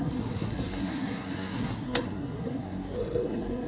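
Hitachi EX120-1 excavator's diesel engine running under digging load as the bucket scoops mud, heard from inside the cab. There is a sharp knock about two seconds in, and a steady whine over the last second or so.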